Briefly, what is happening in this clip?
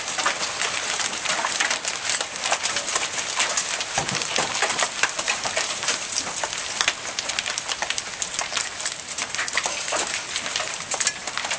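Hail mixed with rain pelting lawn, pavement and the street: a dense, steady crackle of many small hailstone impacts over the hiss of rain.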